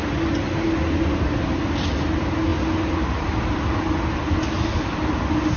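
Steady low mechanical rumble with a faint, slightly wavering hum, unchanging until it changes abruptly near the end.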